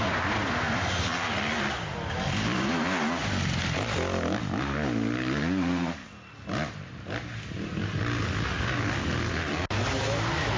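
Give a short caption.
Enduro motorcycle engines racing past on a dirt trail, revving up and dropping back again and again as the bikes accelerate and shift.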